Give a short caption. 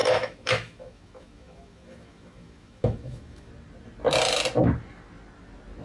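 Metal clicks and clinks of hand tools and parts as the flywheel, starter cup and nut go back onto a Subaru mower engine's crankshaft.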